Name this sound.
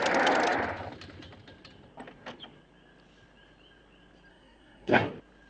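airplane engine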